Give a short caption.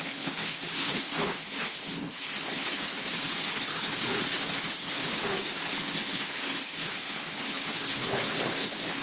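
Gravity-feed automotive spray gun hissing steadily as compressed air atomises clear coat onto the car body.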